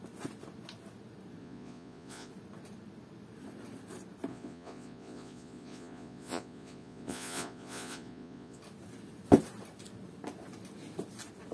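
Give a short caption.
Leather boots being handled and turned over: scattered light rustles and small clicks.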